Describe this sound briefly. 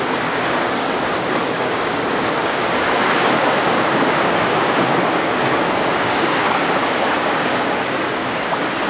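Recording of ocean surf played through loudspeakers.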